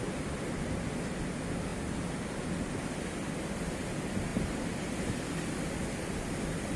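Steady rushing of surf at the harbour jetties, mixed with wind, with a few low thumps just at the start.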